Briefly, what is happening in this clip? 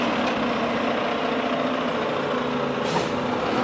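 Mack LR garbage truck engine idling steadily while plastic recycling tubs knock several times against the front-mounted carry can as they are emptied.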